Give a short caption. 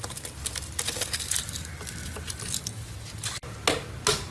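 Metal engine parts and hand tools clinking and knocking during hand reassembly of a four-cylinder engine block.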